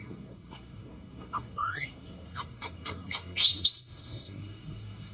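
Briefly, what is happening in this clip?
Baby macaque crying.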